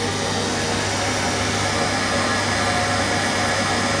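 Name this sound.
fan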